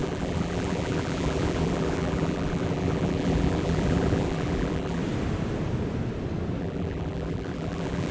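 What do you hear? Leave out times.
Sea waves breaking on a beach.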